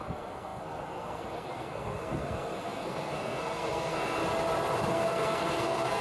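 London Midland Class 350 electric multiple unit approaching, growing steadily louder. The rumble of the train on the rails carries a whine of several steady tones that strengthens as it nears.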